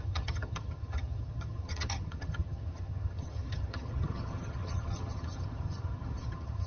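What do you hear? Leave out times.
Screwdriver working a hose clamp loose on a power steering hose: scattered small metallic clicks and scrapes.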